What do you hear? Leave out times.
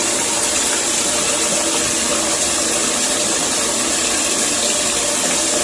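Bathtub faucet running steadily, water pouring from the spout into the tub as long hair is rinsed under it.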